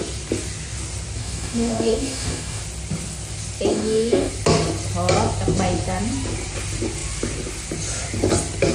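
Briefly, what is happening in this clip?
A wooden spatula stirs and scrapes food around a metal pot over a light sizzle of frying, with several sharp knocks as it strikes the pot.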